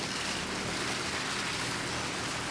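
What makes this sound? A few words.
water rushing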